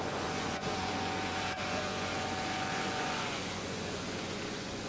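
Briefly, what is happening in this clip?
Open-top double-decker bus's diesel engine running as the bus goes downhill, heard from the open upper deck with heavy wind rushing over the microphone.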